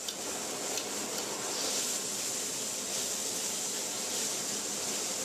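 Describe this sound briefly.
Restaurant wok burner's gas flame running steadily under a carbon-steel wok, with food sizzling and a few light metal clicks of the ladle against the wok.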